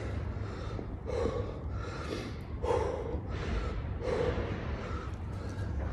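A man breathing hard between barbell lifts, several heavy breaths about a second and a half apart, winded from the workout. A steady low hum runs underneath.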